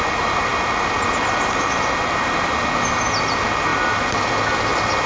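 Steady outdoor background hum and hiss, with faint bird chirps twice and one sharp knock about four seconds in.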